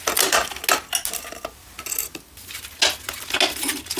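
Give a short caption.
Dismantling sounds on an old Riga moped.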